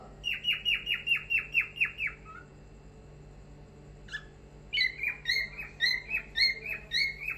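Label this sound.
cockatiel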